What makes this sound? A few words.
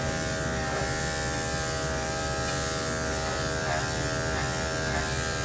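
hair clippers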